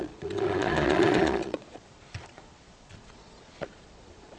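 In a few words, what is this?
sewing machine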